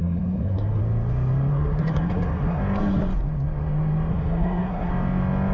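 Subaru WRX turbocharged 2.4-litre flat-four at full throttle, heard from inside the cabin: revs climb steadily in second gear, there is an upshift about two and a half seconds in, then revs climb again in third. The engine is running a JB4 custom map at about 23 psi of boost.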